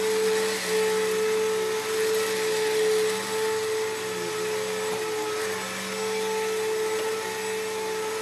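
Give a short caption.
Bissell CleanView PowerTrak 6590 upright vacuum running loudly on carpet: a steady motor tone over rushing air, its loudness wavering slightly as it is pushed back and forth.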